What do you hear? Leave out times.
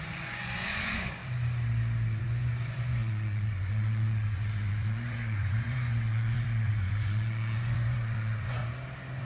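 Lifted Jeep Grand Cherokee's engine revving up and down repeatedly as it spins doughnuts on grass.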